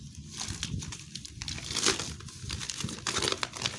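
Clear plastic shrink wrap being peeled and pulled off a cardboard box, crinkling and crackling irregularly, with the loudest crackle about halfway through.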